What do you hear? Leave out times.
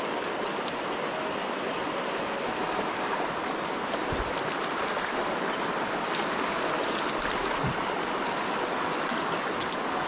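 Shallow mountain river running over a gravel bed: a steady, even rush of flowing water.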